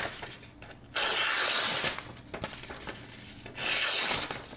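Spyderco Bodacious folding knife's sharp new blade slicing through a sheet of paper in two long strokes, each a scraping hiss under a second long, the first about a second in and the second near the end.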